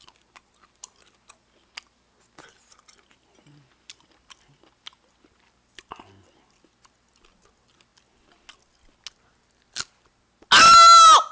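Close-miked chewing of chewy raw skate salad: faint wet mouth clicks and smacks, scattered a few to the second. About ten and a half seconds in comes one loud, brief, high-pitched vocal squeal held on a steady pitch for about half a second.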